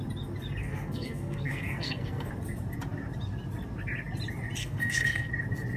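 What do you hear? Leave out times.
Scattered short high chirps from a small animal.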